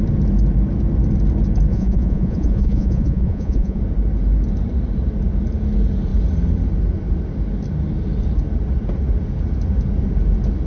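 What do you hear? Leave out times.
Steady low rumble of a car driving along a road, engine and tyre noise running evenly with a faint steady hum.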